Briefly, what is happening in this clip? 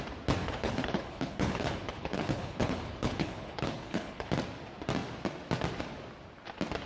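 Fireworks display.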